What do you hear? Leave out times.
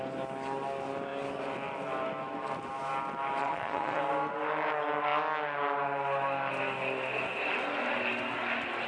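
Two XtremeAir Sbach 300 aerobatic aircraft flying together in formation, their piston engines and propellers droning.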